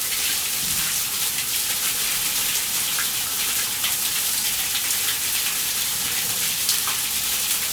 water rushing through a street drain after a big storm